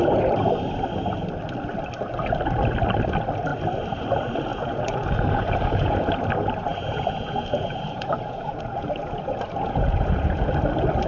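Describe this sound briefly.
Scuba regulator breathing heard underwater: a short hiss on each inhale.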